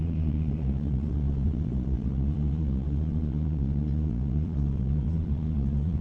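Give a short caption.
Shinkansen train running at speed, heard inside the passenger car: a steady, loud low rumble of the running train.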